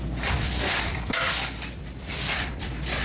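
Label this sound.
brush and blower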